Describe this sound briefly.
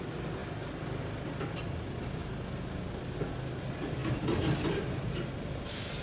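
Small narrow-gauge diesel railcar hauling two wooden coaches slowly past at low speed, its engine running under a growing rumble and the wheels clicking over the rail joints. A few short hisses and a brief squeal come as the train slows.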